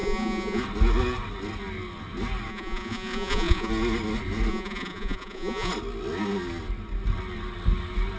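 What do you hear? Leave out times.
Dirt bike engine revving up and down over and over.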